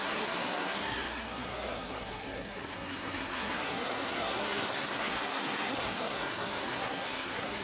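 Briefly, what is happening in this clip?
Small waves breaking and washing up a sandy shore.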